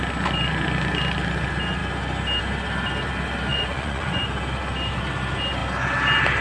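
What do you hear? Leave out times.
Kubota DC-70 Pro crawler combine harvester reversing.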